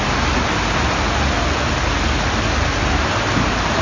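Pouring rain: a steady, even hiss.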